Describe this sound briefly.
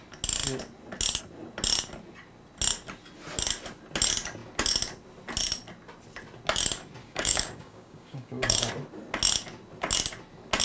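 Ratchet wrench clicking as it turns the gland nut of an air-cooled VW Type 1 engine, drawing a washer-type installer tool that presses the rear main seal into the engine case.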